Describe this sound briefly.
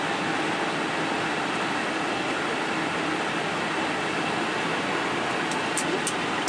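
Steady cockpit noise of an Airbus A319 lining up on the runway: the engines at low power under a constant hiss of air-conditioning and equipment fans.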